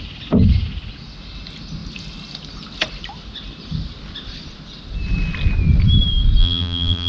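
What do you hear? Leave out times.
Canoe paddling with a wooden paddle: water swishing and dripping, with a few sharp knocks of the paddle against the canoe.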